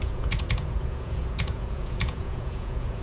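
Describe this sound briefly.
Key presses on a Cherry MX 10.0N low-profile mechanical keyboard with MX Speed switches: short clusters of sharp taps, a few at a time.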